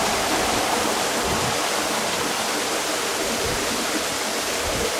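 E3 series Tsubasa shinkansen train approaching on the track: a steady rushing running noise with no distinct clicks or horn.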